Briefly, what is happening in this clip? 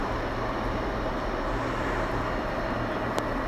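Distant jet engines of an Airbus A330-300 (Rolls-Royce Trent 700 turbofans) at takeoff thrust during liftoff, heard as a steady rushing rumble that slowly grows fainter.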